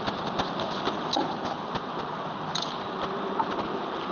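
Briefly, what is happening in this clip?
Steady background hiss with a few scattered light clicks and taps.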